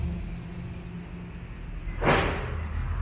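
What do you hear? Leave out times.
Street ambience: a low, uneven rumble of passing vehicle traffic.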